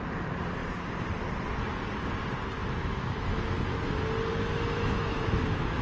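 Steady wind and road noise from riding a motor scooter in traffic, with the engine running underneath. A faint steady whine comes in about halfway through and fades a couple of seconds later.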